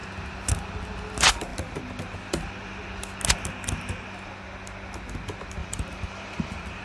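Computer keyboard keys being typed and deleted: scattered irregular clicks, three of them louder, over a faint steady low hum.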